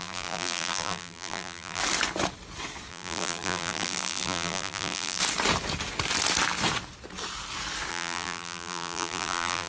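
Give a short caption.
Paper-wrapped slime pressed under the fingers, making many small crinkling clicks.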